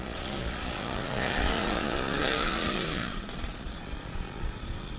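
A motor vehicle passing close by: its engine hum and road noise swell, are loudest about two to three seconds in, then fade away.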